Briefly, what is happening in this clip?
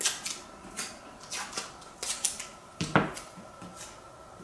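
Thin wood veneer being cut with a hand knife and shifted about on a workbench.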